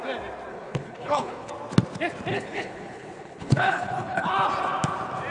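A football being kicked on artificial turf in a large indoor hall: four sharp thuds, the loudest a little past one and a half seconds in, with players shouting calls in between.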